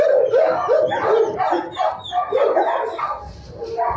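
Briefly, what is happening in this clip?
Many shelter dogs barking at once, a continuous din of overlapping barks and yips that never lets up.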